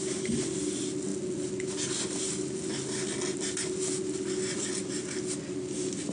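Felt-tip marker writing on paper: a run of short, scratchy strokes as the tip is drawn across the sheet, with a sharper tick about three and a half seconds in, over a steady low hum.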